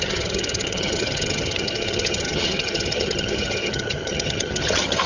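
Small spinning reel being cranked steadily, its gears giving a fast, even ticking, while a hooked crappie is reeled up.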